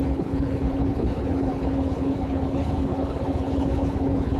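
Tour boat's engine running at cruising speed, a steady hum over the wash of its wake, with wind on the microphone.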